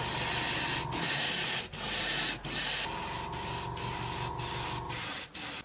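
Airbrush spraying paint in a series of hissing bursts with brief breaks between them, stopping about five and a half seconds in.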